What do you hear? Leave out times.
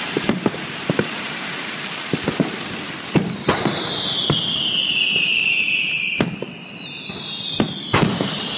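A fireworks display fired close by: loud, sharp bangs of aerial shells bursting in quick succession.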